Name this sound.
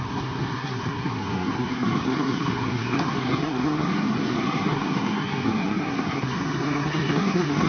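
ambient rumble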